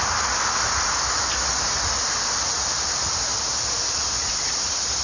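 A steady, high-pitched insect chorus buzzing in the trees, with leaves rustling and a low rumble underneath.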